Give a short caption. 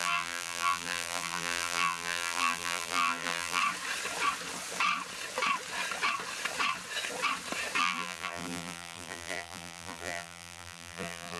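Oil sizzling hard in a large iron wok with chili powder, shallots and garlic frying, while a metal spatula scrapes and stirs against the wok.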